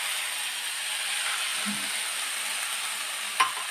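Milk poured into a hot kadai of ghee-roasted grated coconut, sizzling steadily. A single light knock comes about three and a half seconds in.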